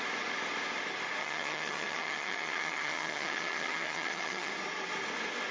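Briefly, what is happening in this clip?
Radio-controlled Komatsu wheel loader at work: a steady mechanical drone with a high whine from its motors and hydraulics.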